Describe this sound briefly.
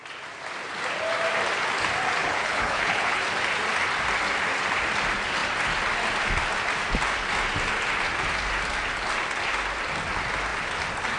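Concert hall audience applauding.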